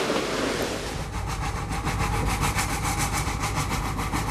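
Steam locomotives working trains: first a rushing hiss of exhaust from a Czech 475-class Mountain with Kylchap double exhaust, then, about a second in, a small rack-railway steam locomotive hauling coaches, with a rapid even beat over a low rumble.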